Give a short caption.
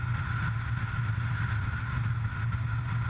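A road vehicle driving at steady cruising speed: a constant low drone with tyre and road rush, heard from a camera mounted low on the outside of the vehicle.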